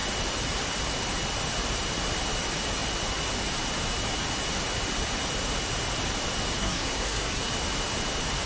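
Steady, even hiss of recording noise with a thin high-pitched whine running through it, and a single click right at the start.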